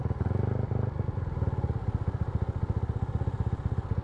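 Yamaha Y15ZR's freshly rebuilt 150 cc single-cylinder four-stroke engine running at low revs with an even stream of exhaust pulses, and a short rise in revs about half a second in. It is on its first ride after the rebuild, with no odd noises.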